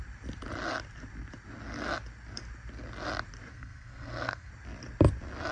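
Fingers pressing and squeezing into a pile of fine white powder, making squeaky crunches roughly once a second. A single sharp knock comes a little over four and a half seconds in.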